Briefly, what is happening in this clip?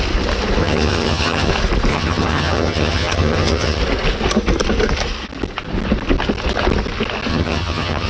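Mountain bike riding over a dry, leaf-covered dirt trail: a steady crackling hiss of tyres on leaves and dirt, with clicks and rattles from the bike and wind on the microphone.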